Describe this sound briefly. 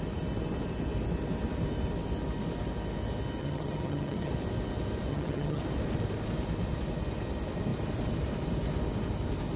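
Bell 212 HP helicopter running on the ground on its Pratt & Whitney PT6T-3 Twin-Pac turboshaft engines: a steady turbine whine over the heavy rotor noise.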